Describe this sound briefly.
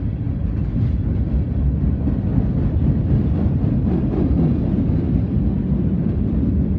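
Freight cars of a mixed manifest train (tank cars, boxcars and autoracks) rolling past, a steady low rumble of steel wheels on the rails.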